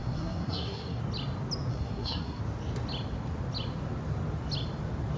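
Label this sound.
bird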